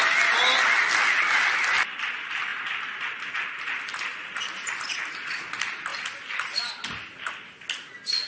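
Crowd noise and voices in a large hall, which drop away suddenly about two seconds in. Then a table tennis rally follows: the plastic ball clicks sharply off bats and table, many quick hits in the last few seconds.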